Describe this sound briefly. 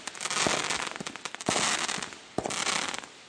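Small aerial fireworks firing in quick succession.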